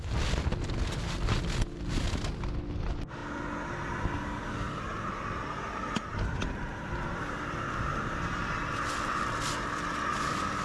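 Strong wind gusting and buffeting the tent for about four seconds, then, after a sudden cut, the steady hiss of a gas camping stove burner heating water for tea.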